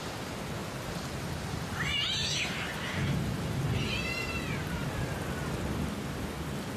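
Steady rain, with a rumble of thunder about three and a half seconds in. A cat meows twice, around two and a half and four and a half seconds in, and another cat call rises near the end.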